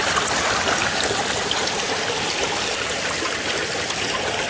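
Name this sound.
stream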